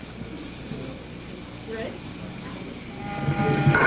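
Low live-venue room noise with faint voices, then about three seconds in an electric guitar starts ringing a sustained chord through the amplifier, louder than the room noise before it.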